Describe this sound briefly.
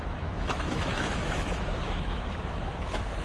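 Sea water washing gently against rocks.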